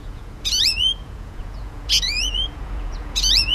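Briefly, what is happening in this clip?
Wild songbirds chirping and singing: a few short chirps.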